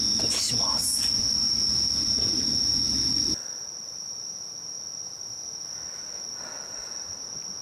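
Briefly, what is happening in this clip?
Night insects trilling steadily at one high pitch, over the low steady noise of a campfire burning.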